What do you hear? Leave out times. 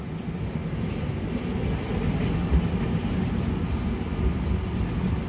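Diesel locomotive horn.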